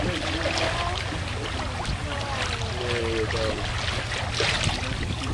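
Water washing and splashing along the hull of a sailboat under way, over a steady low rumble, with a sharper splash a little past halfway. Faint voices come and go in the background.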